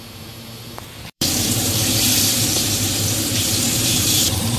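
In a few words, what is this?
frying oil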